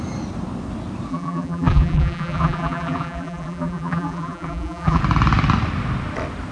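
Fireworks going off: two sudden booms about three seconds apart, each trailing off in a second or so of rumble and crackle.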